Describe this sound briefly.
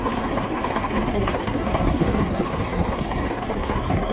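Engine idling steadily: an even, unbroken running sound with a fast mechanical chatter.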